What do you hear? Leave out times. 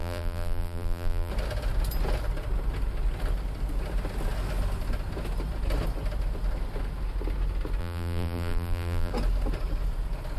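A moving vehicle's steady low engine and road rumble, with a few light knocks or rattles.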